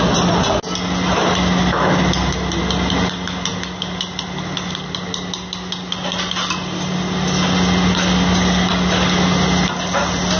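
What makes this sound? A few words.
spoon and bowl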